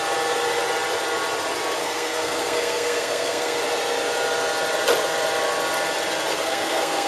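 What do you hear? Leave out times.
Robot vacuum cleaner running, a steady motor and brush hum with several held tones.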